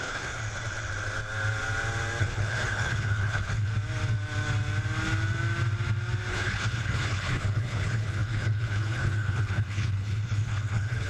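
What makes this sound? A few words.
kart engine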